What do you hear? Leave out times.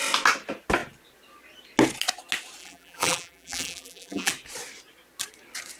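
Trading cards and their plastic packaging being handled on a tabletop.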